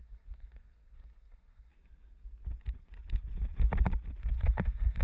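Mountain bike speeding down a rough dirt trail: wind buffeting the microphone under a low rumble and rattling knocks from the bike jolting over bumps. The jolts grow heavier and denser about three seconds in and ease off just before the end.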